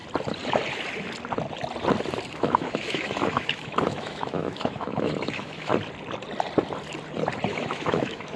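Water slapping and lapping against the hull of an inflatable kayak under way on choppy water: a run of small, irregular splashes.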